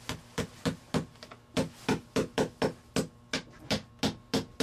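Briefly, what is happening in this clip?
Shoemaker's hammer beating leather in hand boot-making.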